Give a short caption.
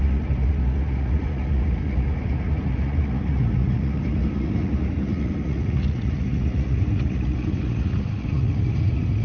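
Engines of classic cars and hot rods running as they drive slowly past one after another.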